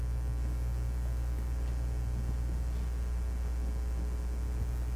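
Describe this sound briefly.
Steady electrical mains hum, with a few faint scattered clicks and knocks.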